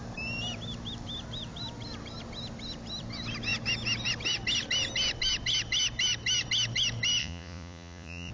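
Ospreys calling: a long run of short, high, arched chirps, about four a second, growing louder through the middle and then breaking off abruptly, with a few separate chirps near the end.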